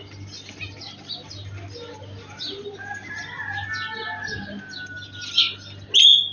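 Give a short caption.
Pet budgerigars in a wire cage chirping, many short high chirps one after another, with a few sharp taps and clicks standing out among them.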